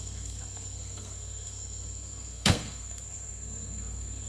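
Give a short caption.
Predator inverter generator running with a steady low hum.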